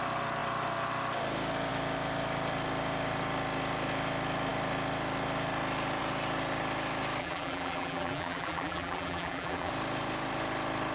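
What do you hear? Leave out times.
Gas pressure washer's small Briggs & Stratton engine running steadily and driving the pump, with the hiss of the water jet while the wand sprays.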